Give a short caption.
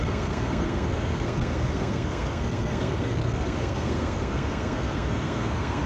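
Steady road and engine noise inside a car's cabin while driving at motorway speed.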